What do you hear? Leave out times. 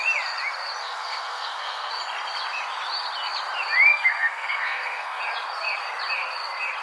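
Steady chorus of insects such as crickets.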